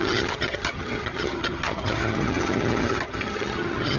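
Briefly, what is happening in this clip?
Car engine revving in blips, its pitch rising and falling, with many sharp cracks scattered throughout.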